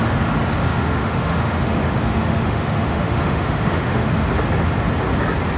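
Steady low rumble of distant vehicles, with a few faint high-pitched tones coming and going.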